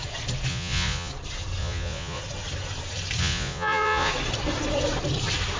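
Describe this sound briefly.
Tap water spraying from a pull-down kitchen faucet onto and into a small appliance jug being rinsed over a stainless-steel sink.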